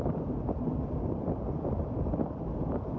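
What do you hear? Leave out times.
Ford Mustang Mach 1 heard from inside the cabin: a steady, loud road and engine rumble while cruising in a tall gear.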